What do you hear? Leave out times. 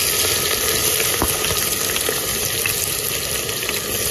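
Chicken frying in hot oil in a pan: a steady sizzle with three sharp pops.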